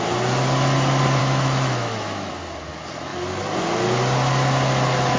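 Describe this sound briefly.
Mitsubishi Pajero 2's engine revving hard, its pitch climbing and falling back in about five surges, as the SUV works its buried wheels through deep mud.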